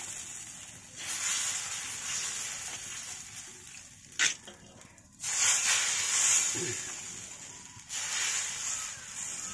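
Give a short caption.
Batter sizzling on a hot iron griddle as it is spread on by hand.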